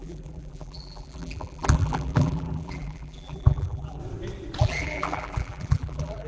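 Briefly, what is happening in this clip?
Handball game play on a wooden sports-hall floor: a ball bouncing and being caught, with running footsteps and short, high squeaks of trainers. A few sharp impacts stand out.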